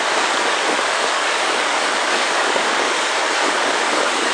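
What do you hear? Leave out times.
Steady rushing of a small mountain river, an even hiss of flowing water, broken now and then by a few brief sharp clicks and chirps.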